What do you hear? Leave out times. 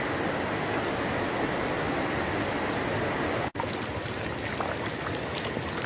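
Steady tropical rain falling on garden plants, with running water.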